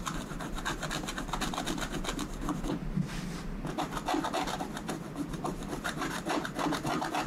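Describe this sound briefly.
Wooden stylus scratching the black coating off a scratch-art sheet: runs of rapid, short scraping strokes with brief pauses between them.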